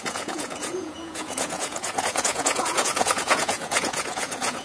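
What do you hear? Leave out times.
Raw potato being grated on a handheld flat grater.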